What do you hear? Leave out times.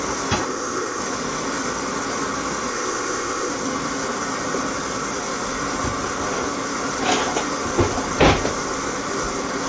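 A steady mechanical hum runs throughout.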